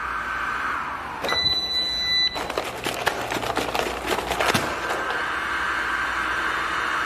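Mistral robot vacuum cleaner: its motor whine slides down in pitch and fades about half a second in, then a beep sounds. Clicks and knocks follow as it is handled, and the steady motor whine starts up again about four and a half seconds in.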